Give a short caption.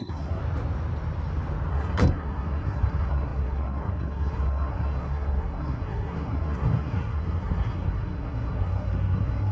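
Cabin noise inside a 2014 Datsun on-Do on the move: engine and road rumble under a faint, evenly pulsing high tone.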